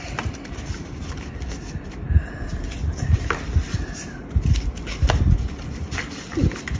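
Cut-out cardboard pizza slices being slid and pressed into a cardboard pizza box: irregular light taps and scrapes with a few soft thumps.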